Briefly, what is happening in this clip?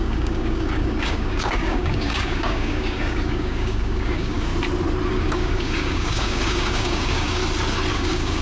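Septic vacuum truck's engine and suction pump running with a steady low drone while it sucks out a septic tank.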